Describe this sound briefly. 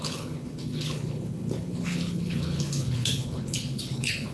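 Close-up mouth sounds of children chewing food: a steady run of small wet clicks, smacks and squishes.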